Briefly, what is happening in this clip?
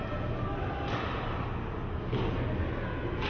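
Ice hockey play echoing through an ice rink.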